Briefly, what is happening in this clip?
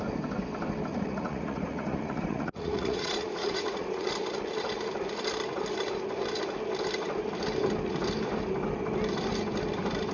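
An 1870 mechanical frame saw (scie de long) and its stationary engine running, with a steady mechanical clatter.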